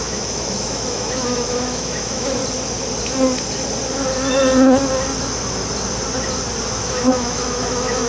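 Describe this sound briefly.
Honey bees buzzing around an opened hive. Single bees pass close now and then with a rising and falling hum.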